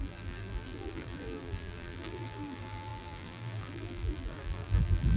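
A dove cooing, low and repeated.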